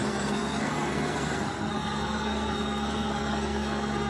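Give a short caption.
Diesel engine of a JCB 3DX backhoe loader running under work as it digs soil and loads it into a tractor trolley, its engine note shifting as the arm is worked.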